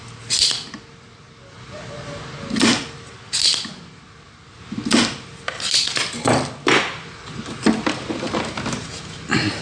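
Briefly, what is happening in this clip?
Hand tools and a TV circuit board being handled on a workbench while a capacitor is desoldered and pulled: a dozen or so sharp clicks and knocks at irregular intervals.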